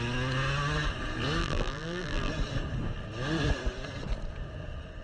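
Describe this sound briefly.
Yamaha motocross bike's engine at race pace, revving up and falling off again and again as the throttle is opened and rolled off.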